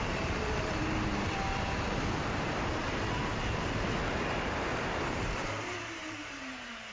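Corded handheld electric angle grinder running loud against a steel door frame, grinding the metal. About five seconds in it is switched off and the motor winds down, its whine falling in pitch.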